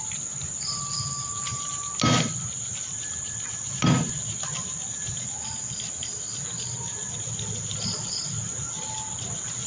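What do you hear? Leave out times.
A steady high-pitched insect trill.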